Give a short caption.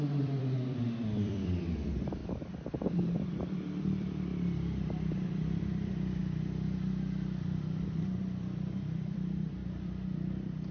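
Street traffic.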